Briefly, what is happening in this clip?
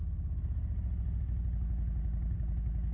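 Harley-Davidson Road Glide Special (FLTRXS) V-twin running through its twin exhaust pipes, blipped and revved several times between spells of idle; a deep, thick exhaust note.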